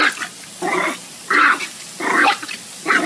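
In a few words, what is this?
dog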